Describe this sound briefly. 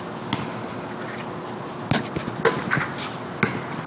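A basketball bouncing hard on a court: two single bounces.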